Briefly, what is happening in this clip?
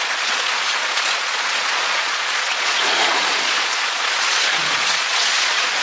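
Steady rain falling, a dense even hiss.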